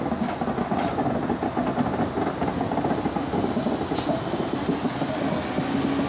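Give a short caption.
Steam locomotive moving slowly tender-first along a platform, its wheels rumbling and clanking on the rails, with a few brief high-pitched noises cutting through.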